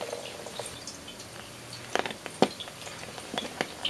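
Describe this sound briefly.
A kitten biting and mouthing a zabuton floor cushion.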